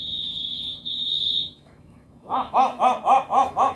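A high, steady whistle lasting about a second and a half, then after a short pause a quick run of rising-and-falling calls, about four a second.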